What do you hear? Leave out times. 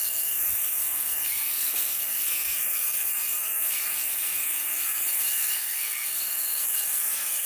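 DeWalt circular saw cutting a long stroke through a treated deck board. The motor runs steadily under load, its pitch wavering as the blade is pushed along.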